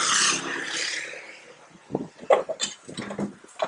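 Street-market background noise: a swelling hiss with a low hum that peaks in the first second and fades away, then scattered short clatters and brief snatches of sound.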